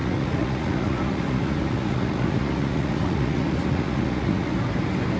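Steady low drone inside the cabin of a Boeing 777-300ER taxiing, its GE90-115B turbofans at low taxi thrust, heard from a window seat beside the engine, with a faint steady hum underneath.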